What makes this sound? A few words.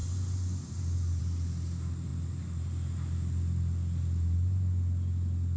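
rumble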